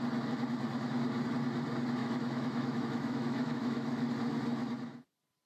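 Jaguar racing car's V12 engine running steadily at idle, then switched off a little after five seconds in, the sound cutting out abruptly.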